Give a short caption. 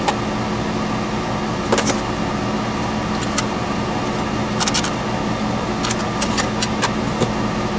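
Scattered light metallic clicks and taps as small parts and hardware are handled and fitted on an amplifier's aluminium chassis, about a dozen, some in quick clusters, over a steady background hum.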